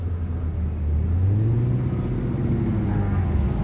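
Car engine and exhaust as a car rolls by at low speed, the engine note picking up about one and a half seconds in and easing off near the end.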